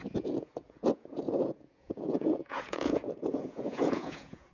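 Handling noise from a small plastic nanoblock model being turned by hand close to the microphone and against the tabletop: irregular rubbing and scraping with a few sharp clicks.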